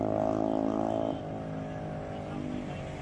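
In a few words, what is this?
motorcycle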